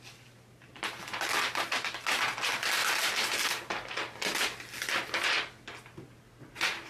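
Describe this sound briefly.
Clear plastic peel-and-stick puzzle glue sheet crinkling and rustling under the hands as it is pressed and smoothed down onto the back of a jigsaw puzzle.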